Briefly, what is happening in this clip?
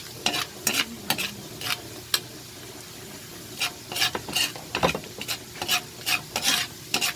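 Garlic sizzling in hot oil and butter in a pan.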